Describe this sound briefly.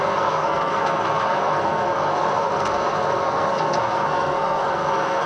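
Edgwick metal lathe running under power during a thread-cutting pass on a steel lead screw: a steady whine from the machine's drive over an even mechanical running noise.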